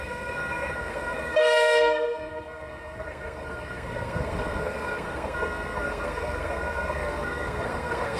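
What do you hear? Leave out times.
Level crossing alarm ringing steadily over idling road traffic.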